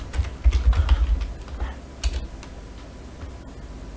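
Typing on a computer keyboard: a quick run of keystrokes over the first two seconds or so, then a pause.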